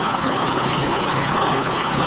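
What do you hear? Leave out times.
Small engine of a wheat and rice reaper running steadily at a constant speed, with a dense mechanical drone and no pauses.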